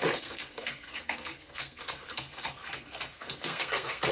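Wet cat in a soapy sink bath giving short cries, with water dripping and splashing around it.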